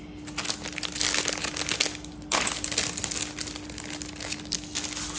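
Plastic and paper jewellery packets crinkling and rustling as they are handled, in irregular bursts of crackle.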